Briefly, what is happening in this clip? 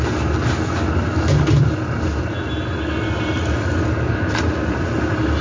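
Paratha frying in oil in a nonstick pan: a steady low rumble and sizzle.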